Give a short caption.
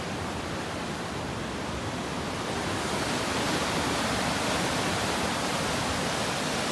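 River waterfall and rapids rushing over rock ledges: a steady, loud wash of whitewater.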